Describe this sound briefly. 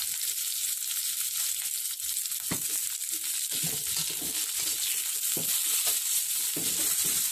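Sliced chillies and shallots sizzling in hot oil in a wok, with a metal spatula scraping and clicking against the pan as they are stir-fried. The sizzle is a steady hiss and the spatula strokes come irregularly throughout.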